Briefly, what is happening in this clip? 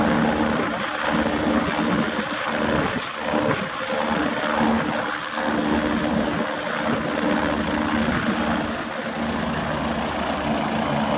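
An MBB Bo 105 helicopter's twin turboshaft engines and main rotor running as it hovers low over a helipad and settles onto it. A steady high-pitched turbine whine sits over the rotor noise.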